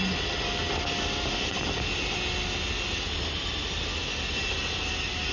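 Steady outdoor background noise: a low rumble under a hiss, with a few faint ticks about one and two seconds in.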